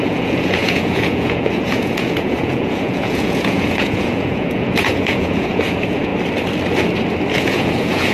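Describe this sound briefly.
Plastic packaging and bubble wrap being handled and pulled open, crinkling and crackling with irregular sharp snaps over a steady hiss.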